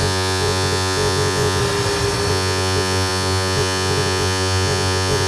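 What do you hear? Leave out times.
Walk-in freezer condensing unit running with a steady mechanical drone.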